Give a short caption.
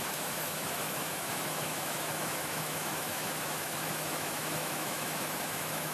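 ECH Will paper sheeter running: a steady rush of noise from the paper web travelling over the rollers at speed, with a low steady machine hum underneath.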